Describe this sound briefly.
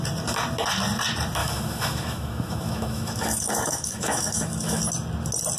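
Kittens playing with small toys.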